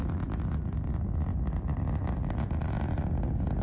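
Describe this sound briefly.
Long March 5 rocket's engines heard from the ground during ascent: a loud, steady low rumble with a continuous crackle.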